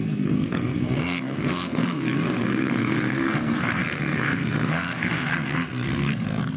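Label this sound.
dirt bike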